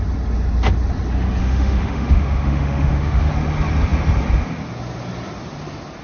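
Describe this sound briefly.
Car engine and road noise heard from inside a moving vehicle, a low steady rumble.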